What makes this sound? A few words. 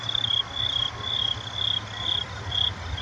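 cricket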